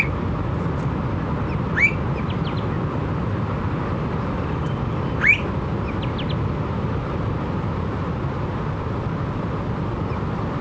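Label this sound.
honeyeater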